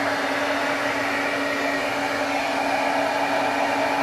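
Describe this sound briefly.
Handheld hair dryer running steadily, blowing air across wet acrylic paint, with a constant hum under the rush of air.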